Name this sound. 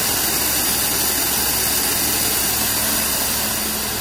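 dump truck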